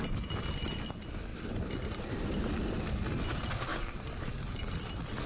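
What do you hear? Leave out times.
Santa Cruz Heckler mountain bike descending a gravel forest trail at speed: a steady rushing rumble of tyres on the gravel and the bike rattling over bumps, with wind on the microphone.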